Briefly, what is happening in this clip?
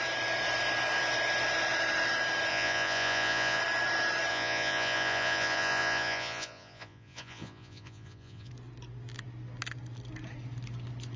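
Heat gun blowing hot air onto a cracked phone screen's glass, a steady rush with a thin steady whistle.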